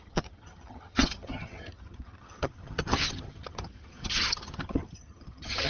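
Via ferrata lanyard carabiners clinking and scraping on the steel safety cable as they are handled and moved along it, a string of sharp metal clicks, between short bursts of hiss.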